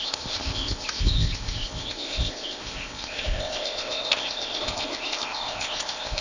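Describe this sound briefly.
Small birds chirping rapidly in the background, with short high calls repeating throughout.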